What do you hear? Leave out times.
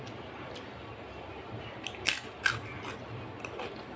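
Close-up eating sounds of a person chewing a mouthful of rice and dal: soft mouth and lip clicks.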